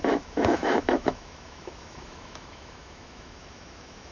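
Close rustling and knocking in the first second and a half as the camera is jolted, then only faint background.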